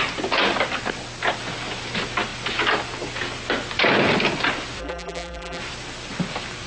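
A wooden panelled door being opened and walked through, with scattered light clicks and knocks. About four seconds in, the door shuts with a thud, the loudest sound.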